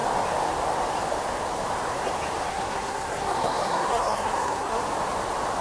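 Steady outdoor background hiss at a nest cam's microphone, with a few faint, brief calls from distant ducks and geese.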